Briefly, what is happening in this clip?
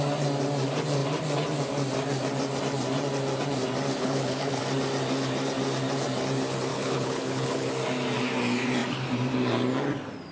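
Isuzu D-Max 3000 turbo diesel race pickup doing a burnout: the engine is held at high, steady revs while the rear tyres spin in smoke.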